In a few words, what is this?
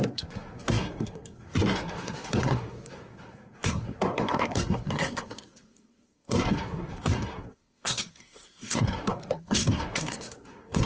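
handled objects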